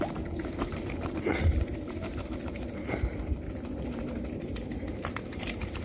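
A group of cats eating wet food, with small wet clicks and smacks, while a hand scrapes food out of a tin can. A short animal call sounds about one and a half seconds in and another about two and a half seconds in.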